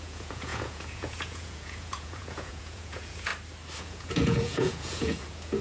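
Mostly near silence over a steady low hum, with scattered light clicks of handling. About four and a half seconds in comes a short cluster of louder knocks and rustles as a hair straightener is picked up and handled.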